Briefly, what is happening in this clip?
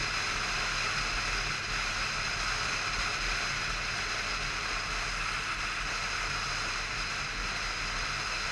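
Motorcycle cruising at steady speed: wind rushing over the handlebar-mounted camera with the engine running evenly underneath, no revving.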